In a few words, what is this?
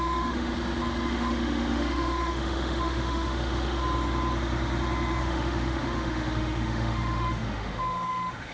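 backup alarm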